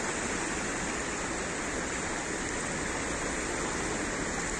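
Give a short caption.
Steady rush of a fast-flowing river current.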